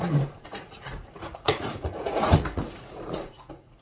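Close-up eating noises: chewing and mouth sounds from a bite of a pickled pepperoncini, with irregular rustles and clicks of food being handled over a plate. The loudest clicks come about one and a half and two and a half seconds in.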